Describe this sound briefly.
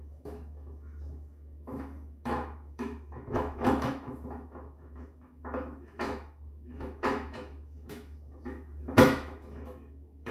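Metal clicking, scraping and rattling of a doorknob latch being pried and worked with a screwdriver, the latch catching and not coming free.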